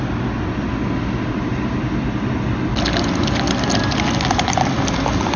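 A soda-chilling machine's motor hums steadily as it spins a plastic soda bottle. About two and a half seconds in, this gives way to a dense crackling fizz of carbonated soda pouring and foaming in a plastic cup.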